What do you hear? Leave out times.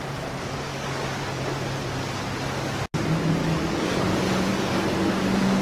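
Outboard-powered center-console boats, Boston Whalers among them, running past at speed through rough water: a steady low engine drone under the rush of spray and wake, with wind on the microphone.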